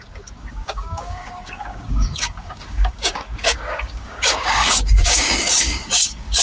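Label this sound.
calf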